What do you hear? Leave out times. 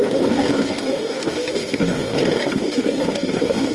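Scuba divers breathing through their regulators underwater.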